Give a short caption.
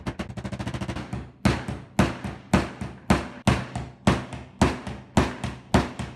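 A screwdriver worked on the screws of an old hand saw's handle: a fast run of sharp metallic clicks.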